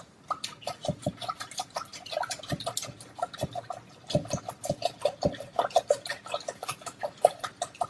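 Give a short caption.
Wire whisk beating a thin wet cake batter in a glass mixing bowl, the wires clicking and tapping against the glass in quick, uneven strokes.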